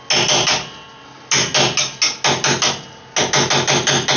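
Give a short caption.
Hammer striking a punch against the front hub and spindle of a Datsun truck's drum brake, metal on metal: quick runs of ringing blows with short pauses between them.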